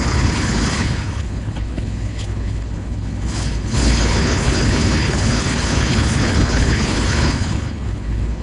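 Steady low rumble of distant engine noise, growing a little louder about three and a half seconds in.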